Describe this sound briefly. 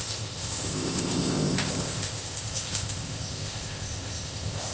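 Steady low hum, with light crinkling and clicking of plastic fruiting bags and rubber bands as they are handled and tied shut.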